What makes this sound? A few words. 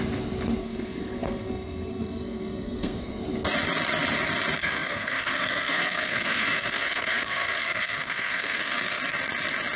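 welder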